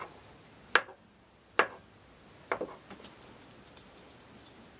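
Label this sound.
knife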